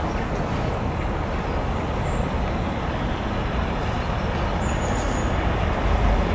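Class 37 diesel locomotive's engine rumbling as it approaches, getting louder about six seconds in. A bird chirps briefly.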